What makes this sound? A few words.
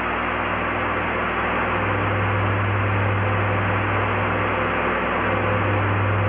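noise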